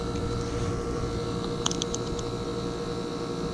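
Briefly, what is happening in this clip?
ClimateMaster geothermal heat pump running with a steady hum and a constant tone, while a few light clicks and rattles come from the test meter and probe being handled.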